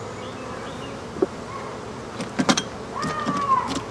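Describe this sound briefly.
Swarm of African honey bees buzzing steadily around an opened nest in a house wall, with scattered clicks and knocks throughout.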